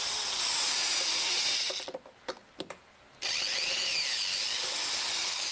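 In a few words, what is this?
cordless drill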